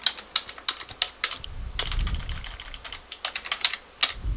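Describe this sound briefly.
Typing on a computer keyboard: irregular, fairly faint keystrokes as a line of code is finished.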